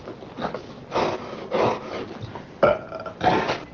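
A man retching and gagging in a series of heaves, the nausea of a character conditioned to be sick whenever violence is near.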